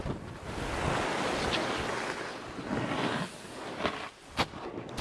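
Snowboard wipeout: the fallen rider and board slide and scrape across the snow with a long rough hiss, mixed with wind on the microphone. Three sharp knocks follow near the end.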